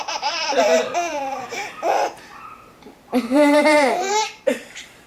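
A baby laughing in three bouts, high-pitched and sliding up and down, with short pauses between them.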